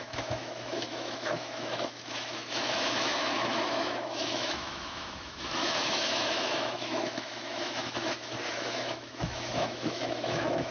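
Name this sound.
sponge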